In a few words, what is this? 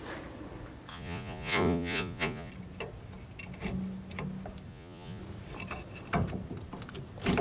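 cricket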